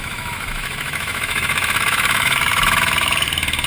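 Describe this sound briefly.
Motorcycle engines idling and pulling away.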